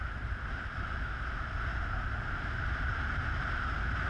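Steady wind noise from the airflow over the camera's microphone in paraglider flight: a low rumble under an even rushing hiss, with no distinct events.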